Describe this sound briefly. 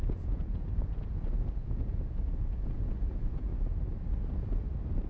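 Wind buffeting the microphone of a camera on a moving vehicle, over the vehicle's steady low rumble of road and engine noise.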